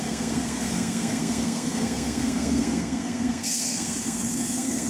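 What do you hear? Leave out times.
Veneer peeling line machinery running with no speech.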